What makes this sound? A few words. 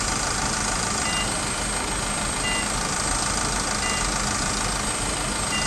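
ablation generator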